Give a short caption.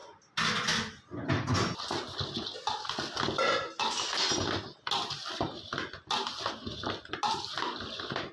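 Irregular clatter of dishes and metal utensils being handled, with many overlapping knocks and clinks.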